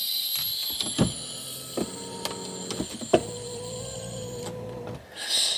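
A long, held drag on a disposable vape pen (a 'blinker'): a thin, steady high whistle and hiss of air drawn through the pen for about five seconds, with a lower whistle joining halfway. Short breathy bursts of exhaling follow near the end.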